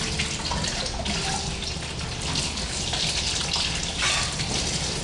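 Kitchen tap running into a sink while dishes are washed by hand, with a brief clink about four seconds in.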